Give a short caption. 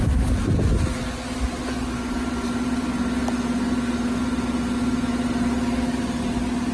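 Steady hum of running machinery in a machine shop.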